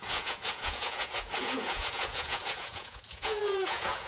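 Crinkling and rustling of gift wrap and stocking contents being handled. About three and a half seconds in comes a brief sound that falls in pitch, and near the end a sharp click.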